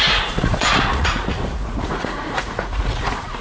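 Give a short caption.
A horse's hoofbeats as it canters over grass.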